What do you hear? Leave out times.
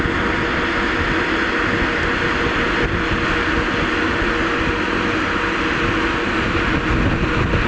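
Steady drone of a ship's engines and deck machinery with a constant hum, mixed with wind buffeting the microphone.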